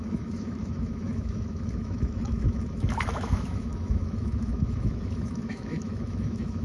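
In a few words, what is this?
fish splash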